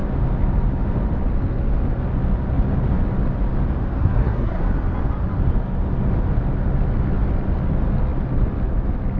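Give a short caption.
Steady rush of wind and road noise with the drone of a maxi-scooter's engine, cruising at highway speed of around 110 km/h.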